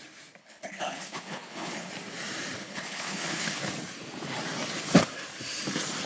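Nylon sleeping bag rustling and swishing as it is pulled up and shuffled around a person, with one dull thump a little after four and a half seconds in and a softer one near the end.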